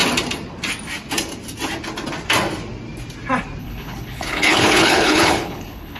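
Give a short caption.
Scrap metal being pulled from a river, clattering and knocking repeatedly, with several short rushes of noise in between.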